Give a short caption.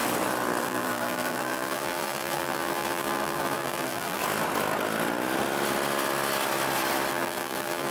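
Small vintage snowmobile engine running under way, heard from the seat while riding. Its pitch rises and falls several times as the machine speeds up and slows.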